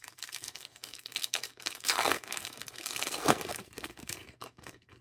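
Foil-lined trading-card pack wrapper crinkling and tearing as it is ripped open by hand, with the loudest crackles about two seconds in and again at about three and a half seconds, fading out near the end.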